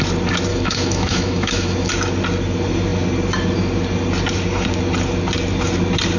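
Silicone pastry brush dabbing and sweeping oil over an aluminium idli stand: faint, irregular light clicks and taps of the brush and stand, a few a second, over a steady low hum.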